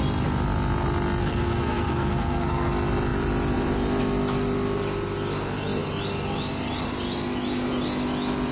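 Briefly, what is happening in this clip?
Bolaar 1390 laser cutting and engraving machine running.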